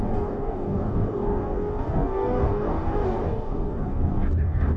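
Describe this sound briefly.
Racing car engines revving and accelerating.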